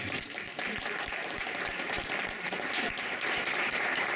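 Audience applauding: many hands clapping together, growing fuller toward the end.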